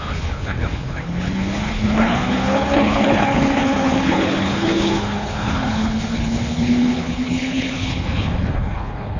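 Racing touring car engines, BMW E30 3 Series among them, revving hard as the cars pass. The pitch climbs and drops back at each upshift, with a rushing hiss as they go by.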